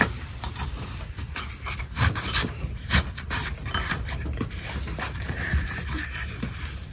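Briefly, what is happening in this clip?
Crinkling and rustling of a stiff, dried piece of hide being handled, stretched over the mouth of a clay pot and tied down with cord, with many small scattered clicks and taps.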